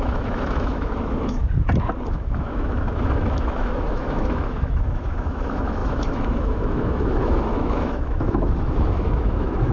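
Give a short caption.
Mountain bike rolling down a dusty dirt trail: a steady, noisy rumble of tyres on loose dirt and wind buffeting the chest-mounted microphone.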